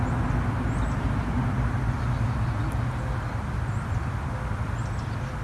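Wind rumbling on the microphone, a steady low blustery noise, with a few faint high bird chirps scattered through it.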